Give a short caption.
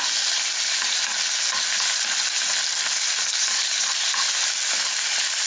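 Pork belly and onions sizzling steadily as they are stir-fried with chopsticks in a wok on a portable gas burner. A few sharp clicks come just before the sizzle starts.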